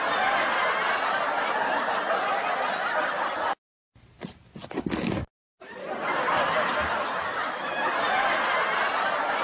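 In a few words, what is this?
laugh track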